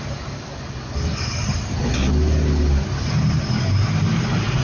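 Car engine and road noise heard from inside a moving car, the low engine rumble growing louder from about two seconds in as the car picks up speed.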